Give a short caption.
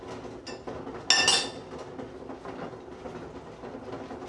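Metal cutlery and utensils clinking against china plates and a wooden board.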